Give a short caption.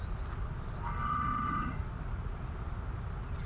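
Short high bird chirps, each sliding downward, come several times over a steady low rumble.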